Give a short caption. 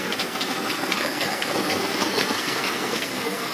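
OO gauge model train running on layout track.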